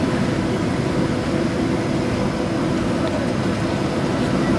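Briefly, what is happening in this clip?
Steady cabin noise of an airliner taxiing on the ground: its engines running at low taxi power with a low hum, and the rumble of the wheels rolling along the taxiway.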